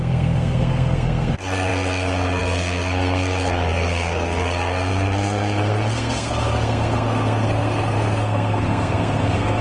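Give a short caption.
Diesel engine of a CAT wheel loader running a front-mounted snowblower, its pitch rising and falling repeatedly as it works the blower through a snowbank.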